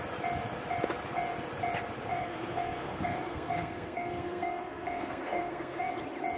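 Railway level-crossing warning bell ringing steadily, about two strokes a second, the signal that a train is approaching. A steady high hiss runs underneath.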